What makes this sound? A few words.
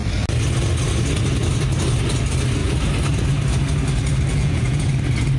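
car engine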